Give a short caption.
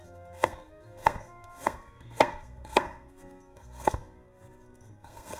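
Chef's knife slicing raw ginger on a wooden cutting board.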